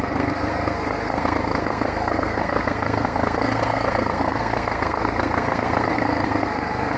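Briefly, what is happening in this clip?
Enduro motorcycle engine running continuously while riding a dirt trail, its pitch shifting with the throttle.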